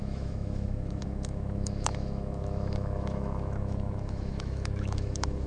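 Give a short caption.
A steady low motor drone runs under everything.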